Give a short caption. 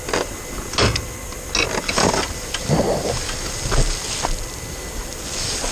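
Scattered rustles, scuffs and knocks as a rider climbs off a parked motorcycle: riding gear brushing and boots scraping on gravel. The engine is off.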